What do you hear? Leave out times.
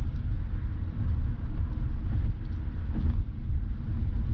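Steady low rumble of road and engine noise inside a moving car's cabin, with tyres running on wet pavement.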